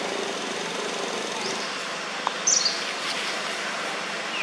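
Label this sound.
animal calls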